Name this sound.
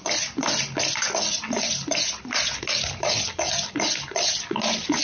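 spoon mixing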